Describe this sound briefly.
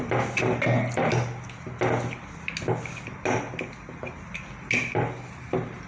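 Wooden rolling pin rolling dough thin on a hard board.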